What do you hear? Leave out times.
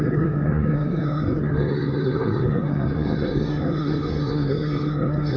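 Airliner cabin drone: the engines and airflow make a steady, unchanging hum with a few fixed tones.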